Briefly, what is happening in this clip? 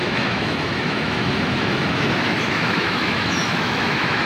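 Freight train of open box wagons rolling past close by at steady speed: a continuous loud rumble and rattle of steel wheels on the rails.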